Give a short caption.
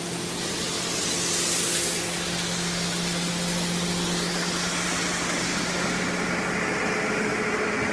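Farm tractor running a grain auger and grinder-mixer as shelled corn pours through: a steady machine drone with a low hum under a hiss of running grain.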